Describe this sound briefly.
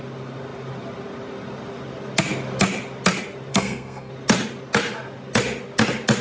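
Hammer knocking a solid-wood frame down onto a cabinet's joints.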